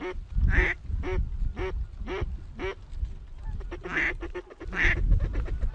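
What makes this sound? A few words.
duck quack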